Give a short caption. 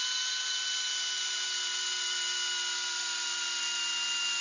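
Hilti SFD 2-A12 12-volt brushless drill driver in low gear (speed 1), driving a long TimberLOK screw into end-grain wood. It gives a steady motor whine whose pitch sinks slowly as the motor slows under the growing load.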